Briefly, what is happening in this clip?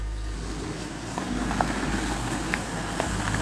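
An SUV driving up a dirt road, its engine and tyres growing louder as it approaches, with a few sharp ticks. Wind rumbles on the microphone throughout.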